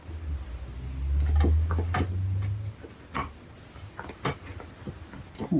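A dog gnawing on a bone: sparse, sharp clicks of teeth on bone, roughly one a second. A low rumble runs under the first three seconds.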